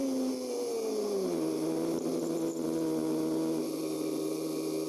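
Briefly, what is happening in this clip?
A 1973 BMW R75/5's 750 cc air-cooled flat-twin engine running while riding with a sidecar attached.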